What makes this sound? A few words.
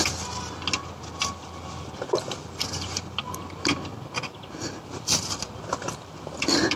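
clicks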